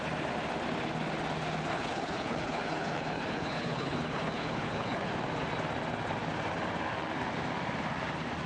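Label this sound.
helicopter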